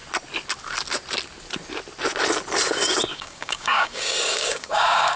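Crisp lettuce leaves crackling and rustling close to the microphone as they are folded around oyster meat by hand, with sharp clicks two or three times a second. The rustles come in four short spells from about one and a half seconds in.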